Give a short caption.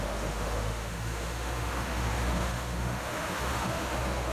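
Single-engine turboprop floatplane engine running close by, a low drone under a high, wavering turbine whine, as the plane taxis on its floats.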